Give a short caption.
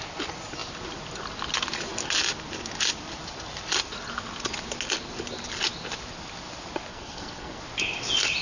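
A person chewing a mouthful of marinated pork and rice close to the microphone.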